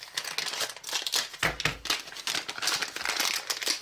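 Foil blind-bag packet crinkling as it is torn open and handled, in a dense run of irregular crackles, with a low bump about halfway through.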